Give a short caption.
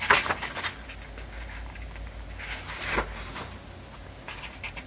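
Sketchbook pages turned by hand, quiet overall.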